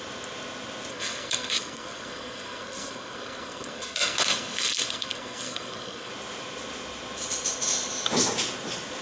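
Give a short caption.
Scattered small clicks and scrapes as fingers and a plastic pry tool work along the edge of an HP 245 G8 laptop's base cover, over a steady background hum.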